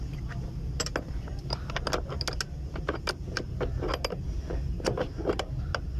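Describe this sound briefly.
Steel open-end spanners clicking and clinking irregularly against a hand brake cable adjuster nut and locknut as the nuts are worked loose to take up slack in the cable. A steady low rumble sits underneath.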